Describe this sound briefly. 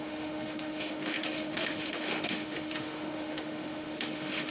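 Sharp metallic clicks and clusters of quick ticks from a hand tool working a nut on a wheelbarrow handle bolt.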